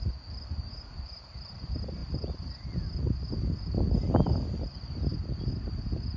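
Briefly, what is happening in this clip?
A steady high-pitched insect trill, like crickets in the grass, running through uneven gusts of wind buffeting the microphone.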